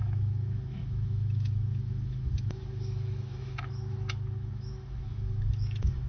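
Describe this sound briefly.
Scattered light metallic clicks and clinks of bolts being handled and screwed into the water pump housing of a Toyota Land Cruiser HJ61 engine, over a steady low hum.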